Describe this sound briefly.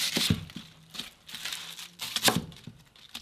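Crisp napa cabbage and bok choy being cut up on a plastic cutting board.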